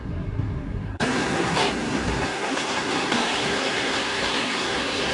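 Stationary belt sander sanding a tape-wrapped wooden cylinder pressed against the moving belt: a steady, loud sanding hiss that starts abruptly about half a second in, after a low hum.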